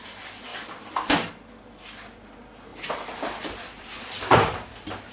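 Refrigerator door being shut amid kitchen handling noises: two sharp thumps, about a second in and near the end, the second the louder, with lighter clatters between.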